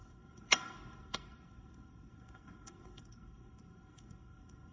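Steel hex keys clinking against each other and against the stem's top-cap bolt while the bolt is checked for looseness. A few sharp metallic clicks: the loudest comes about half a second in and rings briefly, a second click follows shortly after, and fainter ticks come later.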